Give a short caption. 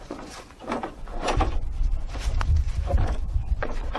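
Steel band-saw blade being worked onto the wheels and through the guides of a Norwood HD36 portable band sawmill: irregular metallic clicks, scrapes and rattles as it is handled.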